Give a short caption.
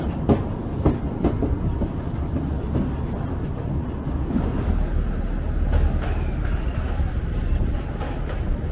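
Narrow-gauge passenger train running, heard from an open carriage window: a loud, steady rumble of wheels and coaches.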